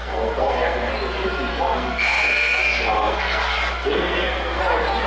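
Gymnasium scoreboard buzzer sounding once, a short steady blast of under a second about two seconds in, over the voices of people in the gym.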